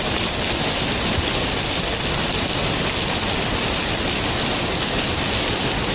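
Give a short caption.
A steady, even hiss of noise, strongest in the high range.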